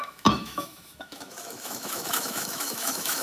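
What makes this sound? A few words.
whisk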